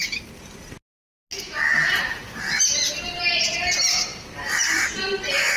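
Birds calling, mynas among them: a run of short chirps and harsher calls, with the sound cutting out completely for about half a second a second in.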